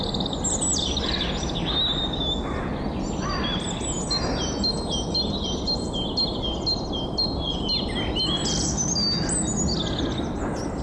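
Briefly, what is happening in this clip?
Nature ambience of many birds chirping and calling, with a steady high buzzing tone that comes and goes. A constant low rushing noise runs underneath.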